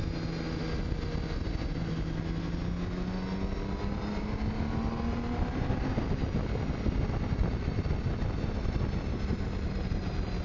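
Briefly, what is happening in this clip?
Motorcycle engine under way.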